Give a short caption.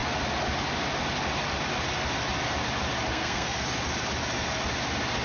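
Band sawmill running steadily.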